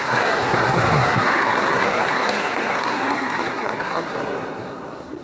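Audience applauding, starting at once and dying away over about five seconds.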